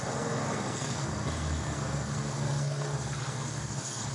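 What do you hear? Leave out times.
Gas welding torch burning steadily against a car's exhaust silencer as a seam is welded, a continuous even noise with no breaks.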